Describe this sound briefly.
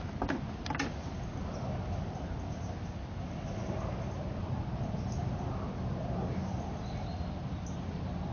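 Steady outdoor background noise with a low hum.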